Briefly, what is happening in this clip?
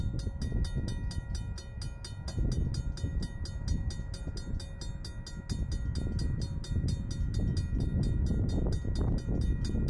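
Level crossing warning bells ringing fast and evenly, the alarm for an approaching train, over gusty wind buffeting the microphone.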